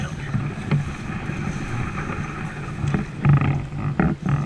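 A kayak moving through a canal choked with reeds and water plants: water splashing from paddle strokes, with stems and leaves rustling and scraping along the hull in irregular knocks, a cluster of them near the end.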